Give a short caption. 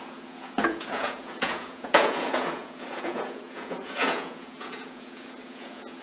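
Radiator core support being handled and set onto its rubber mount.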